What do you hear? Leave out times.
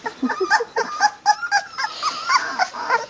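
A litter of very young Boerboel puppies whimpering and squeaking almost without pause, many short high cries rising and falling and overlapping one another.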